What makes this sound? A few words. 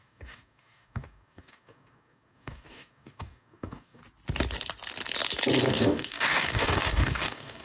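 card pack wrapper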